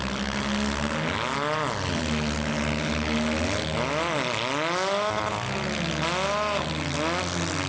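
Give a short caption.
Several demolition derby cars' engines revving hard and falling back, over and over, their rising and dropping pitches overlapping as the cars spin their wheels in the dirt.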